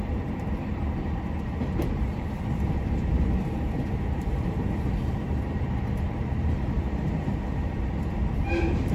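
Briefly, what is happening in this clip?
Super Hakuto limited express diesel railcar running slowly into the platform, heard from just behind the driver's cab. A steady low rumble of engine and wheels, with a faint hum over it.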